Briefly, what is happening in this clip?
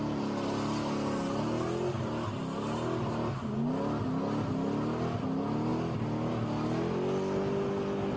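V8 muscle car doing a burnout: the engine is held at high revs, its pitch rising and falling as the throttle is worked, over a steady hiss of spinning, smoking tyres.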